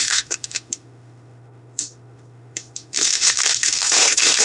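Hockey card pack wrapper crinkling and being torn open by hand. There is a short rustle at the start, a single tick about two seconds in, and a longer run of crinkling and tearing near the end.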